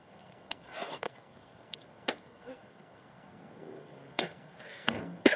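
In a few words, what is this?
coughing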